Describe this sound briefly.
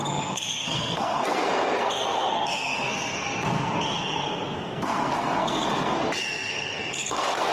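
Racquetball rally: hard pops of the ball off racquets and the court walls, with sneakers squeaking in short high-pitched chirps on the hardwood floor.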